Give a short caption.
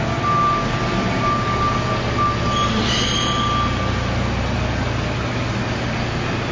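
Hyster 5,000 lb LP-propane forklift's engine running steadily as the truck is driven.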